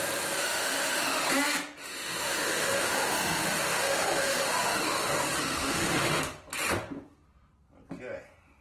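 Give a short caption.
Power drill turning a three-inch hole saw into a plywood floor: a few short trigger bursts.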